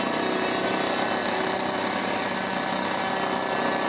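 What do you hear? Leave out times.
Four-stroke glow engine (Saito 72) of a radio-controlled model Spitfire running at low throttle while the model taxis, a rapid steady firing.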